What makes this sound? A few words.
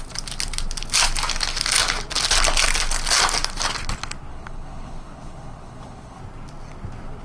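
card pack wrapper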